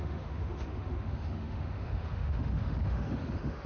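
Low, uneven rumble of wind buffeting the microphone.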